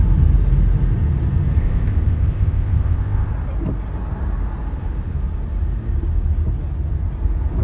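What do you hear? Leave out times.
Car engine and road rumble heard from inside the cabin while driving slowly in city traffic.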